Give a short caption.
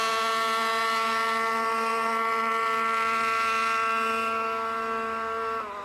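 Small two-stroke gas engine of a 1/5-scale Redcat Rampage MT RC monster truck running under throttle.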